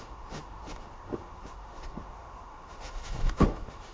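Footsteps on a grassy yard scattered with dry leaves, with handling noise from a hand-held camera, and a single louder rustling thump near the end.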